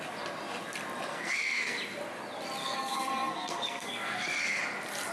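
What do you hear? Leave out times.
Wet chewing and lip-smacking as a mouthful of rice and curry eaten by hand is chewed.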